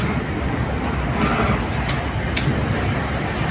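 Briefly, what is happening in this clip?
Diesel-electric locomotive rolling slowly at close range with a steady low rumble. Short sharp creaks and squeaks come irregularly, about a dozen times, from its wheels working on the rails.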